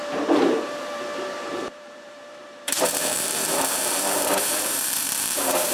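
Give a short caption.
MIG welder arc crackling while welding a thin-walled steel tube.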